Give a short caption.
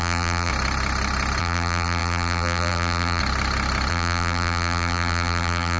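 Cummins ISC 8.3-litre inline-six diesel engine idling.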